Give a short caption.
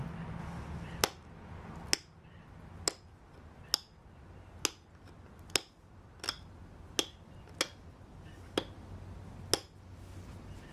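Pressure flaking a chert preform with a copper-tipped flaker.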